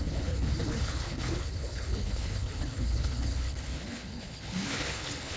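Cut rice stalks rustling and swishing as they are gathered by hand into a bundle and lifted, with louder rustles near the end.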